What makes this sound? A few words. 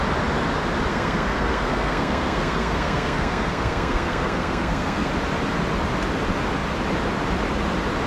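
river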